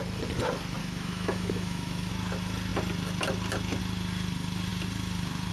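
A handful of short, sharp metal clinks from a wrench working at a riding mower's battery, over a steady low hum.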